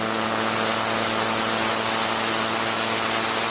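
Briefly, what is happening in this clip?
Autogyro's engine and propeller droning under heavy wind rush on a camera mounted on the aircraft.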